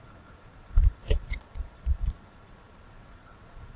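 A rapid run of computer mouse clicks, about a second in and lasting about a second and a half, while lines are selected and drawn in a CAD sketch. Faint room tone otherwise.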